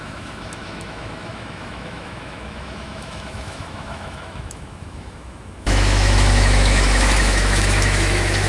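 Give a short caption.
Outdoor ambience of a snowy town, changing in blocks as the shots change: a steady low hum.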